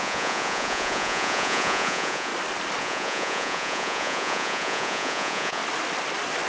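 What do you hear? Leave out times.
Shallow forest stream flowing over rocks and small cascades.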